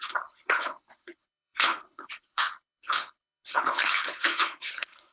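Picture book's pages rustling and flapping as the book is handled and a page is turned, in several short bursts, the busiest about four seconds in.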